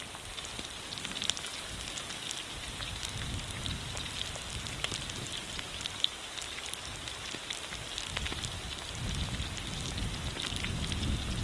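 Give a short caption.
Beef, fried potatoes and freshly added sliced onion sizzling in a large pan over a wood fire: a steady frying hiss with scattered sharp pops and crackles.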